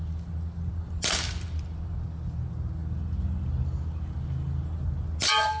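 Two sharp cracks about four seconds apart from a CO2 blowback BB pistol firing at targets; the second rings briefly with a metallic clang, a BB striking metal.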